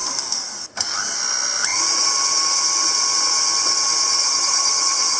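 KitchenAid Artisan stand mixer beating thin cupcake batter with its wire whisk. After a brief drop about a second in, the motor's whine climbs as the mixer is sped up, then holds a steady high whine over a hiss.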